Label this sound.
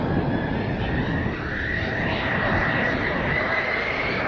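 jet engine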